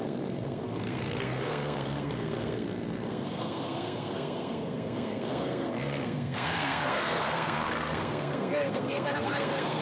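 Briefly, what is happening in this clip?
Dirt bike engines running and revving up and down repeatedly as the bikes push through mud.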